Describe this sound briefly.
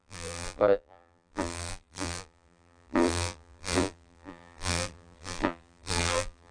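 Aerosol can of dye-penetrant developer spraying in about a dozen short hissing bursts with pauses between, applying a coat over an engine block deck.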